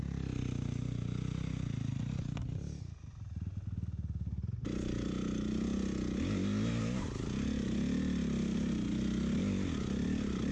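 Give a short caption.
Dirt bike engine running steadily.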